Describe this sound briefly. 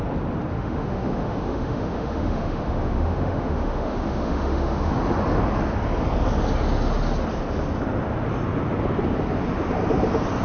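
Steady city traffic on rain-wet streets, with several cars passing one after another and the sound swelling as each goes by.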